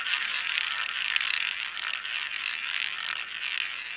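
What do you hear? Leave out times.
Roulette ball rolling around the track of a spinning roulette wheel, a steady whirr that gradually gets quieter.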